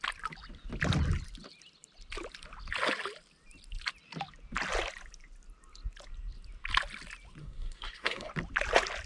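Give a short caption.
Kayak paddle strokes.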